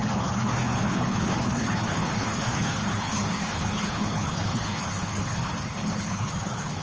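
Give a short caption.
A motor vehicle engine running nearby over steady road-traffic noise, its low hum swelling and fading in loudness.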